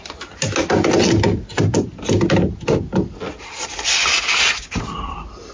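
Hands fitting a new water pressure sensor into a Vaillant ecoTEC Pro 24 boiler: a run of quick clicks and scrapes of plastic and metal parts as the sensor is slid in from the side, then a brief rustle near the end.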